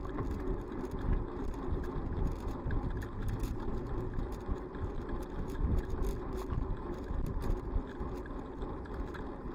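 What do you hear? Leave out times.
Road traffic and car engines heard from a moving bicycle, mixed with a steady rumble of wind and road noise on the bike camera's microphone.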